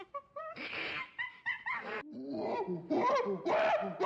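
Ape calls: a gibbon's quick run of short hoots rising in pitch, then about a second in, loud chimpanzee screams and hoots, repeated over and over.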